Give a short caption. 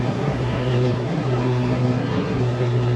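Naturally aspirated 7.3 IDI V8 diesel of an International 4600 dump truck running steadily.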